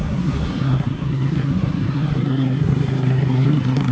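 A motor vehicle engine running steadily close by, getting a little louder partway through.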